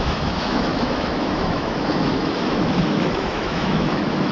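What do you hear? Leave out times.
Whitewater rapids rushing loudly around a kayak, with water splashing over the bow and a low rumble of wind buffeting the microphone.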